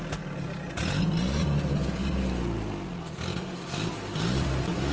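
Soviet four-wheel-drive jeep's engine revving up and down repeatedly under load, straining to drive the tilted vehicle through deep mud.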